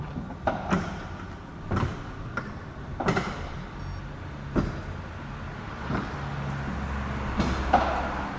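Sectional garage door opening: a run of clunks and rattles as the panels travel up their tracks. A steady low hum joins about halfway through.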